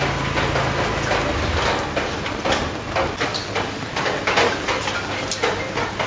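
Pork belly grilling on a wire rack over hot charcoal: irregular crackling pops, with a low hum that fades out about one and a half seconds in.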